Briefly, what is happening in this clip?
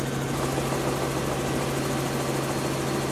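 Robinson R44 helicopter in cruise flight, heard from inside the cabin: the steady drone of its six-cylinder Lycoming piston engine and the deep hum of the rotor.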